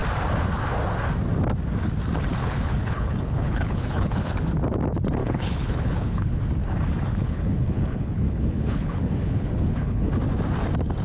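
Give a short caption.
Wind buffeting an action camera's microphone while skiing downhill at speed, with the hiss of skis scraping across packed snow rising and falling with the turns.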